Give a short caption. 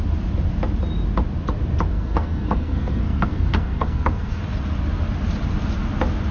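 A cleaver chopping braised pork on a thick round wooden chopping block: runs of quick, sharp knocks with short pauses between them, over a steady low background rumble.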